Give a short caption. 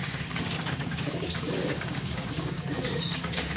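A flock of young racing pigeons eating grain from a plastic trough feeder: a busy patter of pecking clicks.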